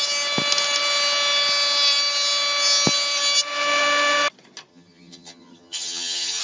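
Thickness planer running with a steady whine while it planes a pallet board, the cutting noise ending a little under three and a half seconds in and the machine running on briefly before the sound cuts off. After a short near-silent gap, an angle grinder fitted with a sanding disc runs steadily from about five and a half seconds in.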